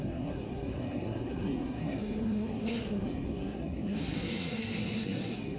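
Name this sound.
train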